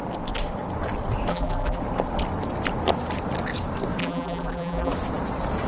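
Eating sounds: metal chopsticks clicking and scraping on a cast-iron pot-lid griddle, with chewing, over a steady low rumble.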